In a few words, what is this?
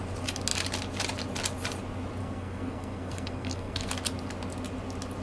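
plastic bag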